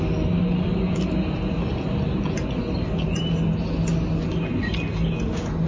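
Eating sounds: chewing a mouthful of spaghetti and a metal fork clinking and scraping in a ceramic ramekin, a few light scattered clicks over a steady low hum.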